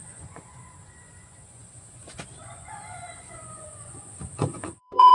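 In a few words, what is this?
rooster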